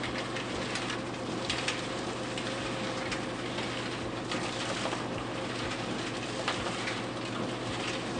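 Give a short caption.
Oyster shells clattering and rattling against each other as they are sorted.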